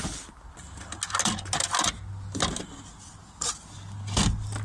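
Hinged plywood bed platform being unfolded and laid in place inside a car: a quick run of sharp knocks and clatters from the wooden panels and their metal strap hinges about a second in, then a few more single knocks.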